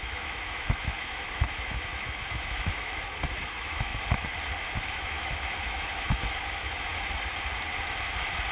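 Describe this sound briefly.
Wind rushing over a helmet-mounted camera and street luge wheels rolling on asphalt during a fast descent.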